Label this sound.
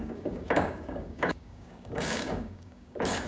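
ratchet wrench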